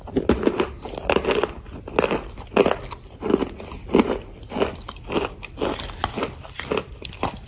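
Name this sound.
chewing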